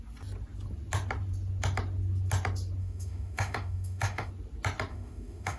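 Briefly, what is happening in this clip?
Typing on a Keydous NJ80 mechanical keyboard with lubed and filmed JWK Tactile T1 switches and PBT XDA keycaps, mounted on its brass plate: fast flurries of keystroke clacks alternating with slower single strokes.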